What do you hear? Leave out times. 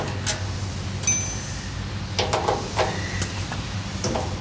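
A hand screwdriver backing the screws out of a stainless-steel gas grill's front control panel: scattered metal clicks, knocks and scrapes.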